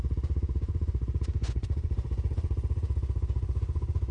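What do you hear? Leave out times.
Motorcycle engine running steadily in gear, turning the rear wheel on a paddock stand, with a heavy low rumble.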